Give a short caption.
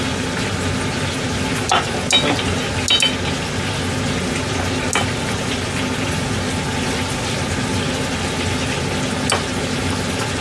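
Steady sizzle of chicken karaage deep-frying in oil. Over it come occasional short clicks and knocks of a metal potato masher against a saucepan as boiled potatoes are mashed.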